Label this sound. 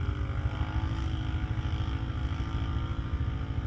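ATV engine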